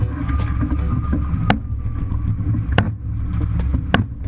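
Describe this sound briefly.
Wind buffeting the microphone and water rushing along the hull of a racing yacht heeled under sail, a heavy steady rumble.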